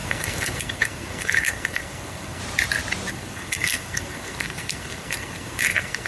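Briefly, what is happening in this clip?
A plastic Rubik's cube being twisted quickly by hand: irregular flurries of sharp clicks as its layers turn.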